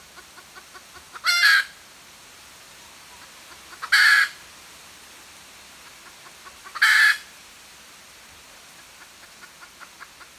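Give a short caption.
Red junglefowl decoy hen cackling.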